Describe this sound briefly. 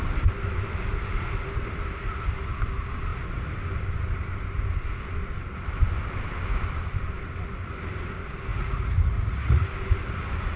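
Wind rushing and buffeting over the action camera's microphone, over the steady hiss of skis sliding on snow during a downhill run.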